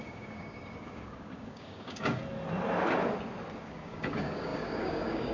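London Underground 1995 Stock train standing at the platform. A sharp clunk about one and a half seconds in is followed by a swell of air hiss. A second clunk comes about three and a half seconds in, as the doors slide open, and then a steady high whine.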